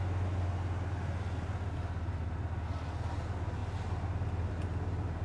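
Golf cart running as it drives along at a steady speed, giving a steady low hum with a constant rushing noise over it.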